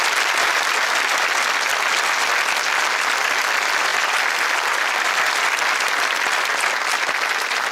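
Studio audience applauding, a steady wash of many hands clapping that eases slightly near the end.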